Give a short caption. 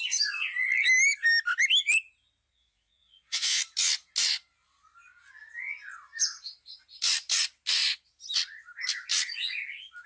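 White-rumped shama (murai batu) singing loudly: varied whistled phrases broken by short pauses and mixed with sharp, harsh clicking notes.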